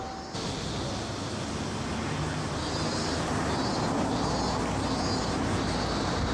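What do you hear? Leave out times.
A motor vehicle passes on the road.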